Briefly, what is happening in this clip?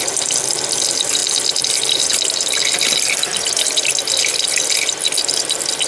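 Tap water running steadily into a plastic bowl of young ginger roots in a kitchen sink, splashing as the roots are rinsed under the stream by hand.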